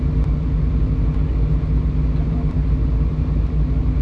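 Kobelco 350 excavator's diesel engine idling steadily, with no hammer blows.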